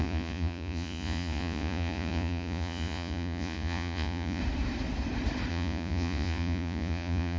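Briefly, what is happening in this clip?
Thameslink Class 700 electric trains running through station pointwork: a steady low rumble with the wheels clacking over rail joints and points.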